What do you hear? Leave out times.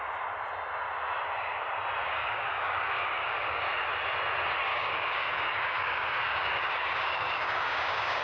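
Boeing 767-300ER airliner's jet engines on landing rollout.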